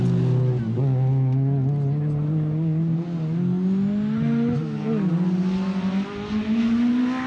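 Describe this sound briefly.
Peugeot 306 Maxi kit car's high-revving 2-litre four-cylinder (PSA XU10J4RS) at full throttle on a rally stage, the pitch climbing and dropping sharply at each quick upshift. Several passes follow one another, with the engine easing off and building revs again in the later ones.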